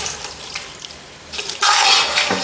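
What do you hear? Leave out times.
A spatula stirring and scraping chicken pieces through a thick masala in a stainless-steel pot, with the knocks of the spatula and a frying sizzle.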